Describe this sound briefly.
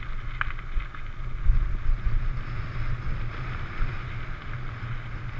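Wind buffeting a bike-mounted GoPro while the mountain bike's tyres roll over a gravel track at riding speed, with a low rumble, a steady hiss and a few light clicks.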